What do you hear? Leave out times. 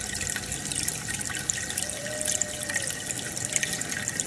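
Steady bubbling and trickling of aquarium water from an air bubbler.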